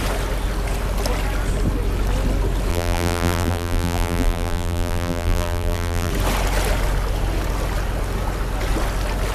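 Busy beach ambience: a steady low wind rumble on the microphone over the wash of surf, with a faint murmur of beachgoers' voices.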